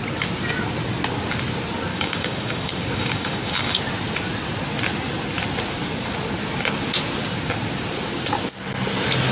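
Sharp, irregular clicks and crunches of someone chewing and picking apart a roasted lizard with fingers and teeth, the loudest about six and a half seconds in. Behind them a short high chirp repeats about once a second.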